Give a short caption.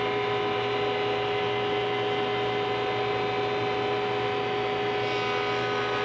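Woodworking jointer running with a steady electric-motor hum.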